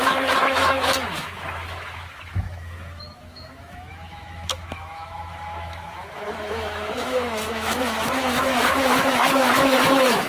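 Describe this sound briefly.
The motor of a 1/12-scale Blue Bird K4 model hydroplane whines through two fast runs.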